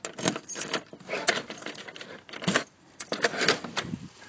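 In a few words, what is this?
keys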